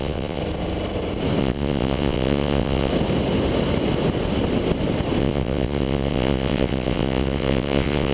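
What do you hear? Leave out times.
Rotax 503 two-cylinder two-stroke engine of a Quicksilver GT400 ultralight running at low power with wind rushing past on the approach and landing.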